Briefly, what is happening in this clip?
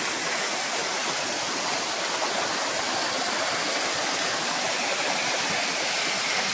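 Shallow mountain stream running over stones.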